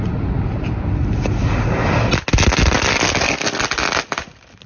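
Consumer ground mine firework going off after a steady hiss: about two and a half seconds in, a loud burst of rapid sharp cracks and pops lasting about two seconds, then it cuts off abruptly.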